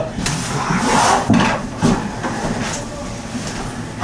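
A few light knocks and clatters of the black drawing box being handled on a table, the sharpest about one and a half seconds in.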